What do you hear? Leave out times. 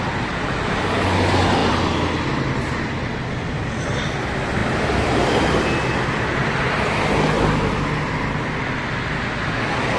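Road traffic at a roundabout.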